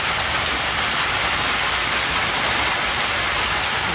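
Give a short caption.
Heavy rain pouring steadily: an even hiss with scattered faint taps of drops.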